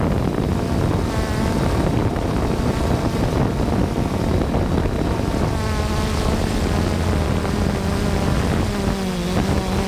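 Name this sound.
drone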